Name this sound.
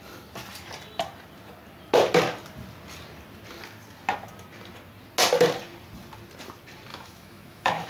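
plastic bottle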